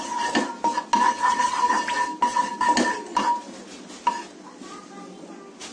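Wooden spatula scraping and knocking around a non-stick frying pan, spreading cooking oil, with a ringing note from the pan. The stirring goes quiet about four seconds in.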